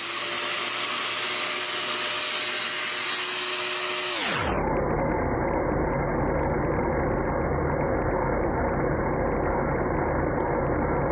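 A power tool's motor starts and runs steadily with a loud hiss and a steady hum. About four and a half seconds in, the sound turns suddenly duller and continues as a Festool Domino joiner, with its dust-extraction hose attached, runs against a walnut block. It stops abruptly at the very end.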